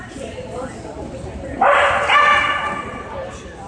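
A dog barks twice about two seconds in, half a second apart. The second bark is the louder and is drawn out, fading over about a second.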